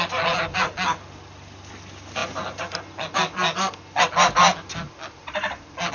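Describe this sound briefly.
Flock of domestic geese honking.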